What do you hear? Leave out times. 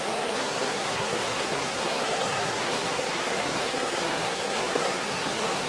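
Fast trout creek rushing over rocks and through whitewater riffles: a steady, unbroken rush of water.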